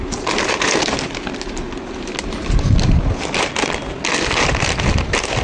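Paper carrier bag and crinkly plastic packaging rustling in irregular bursts as a plastic-wrapped noodle multipack is handled, with a dull thump about three seconds in.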